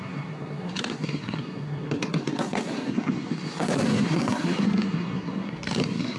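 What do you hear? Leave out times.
Fireworks display: aerial shells launching and bursting in a steady barrage of bangs.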